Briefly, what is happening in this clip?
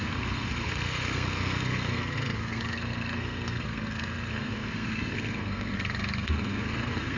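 Can-Am Outlander XMR 1000R ATV's V-twin engine running at a steady, low throttle, its pitch shifting only slightly.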